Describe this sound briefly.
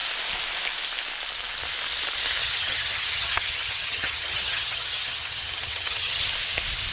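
Small mullet frying in hot oil in a plow-disc pan: a steady sizzle flecked with crackles and pops.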